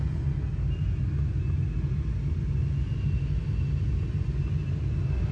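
Steady low rumble of airflow around a glider's closed cockpit canopy in flight, with a single short click just after the start.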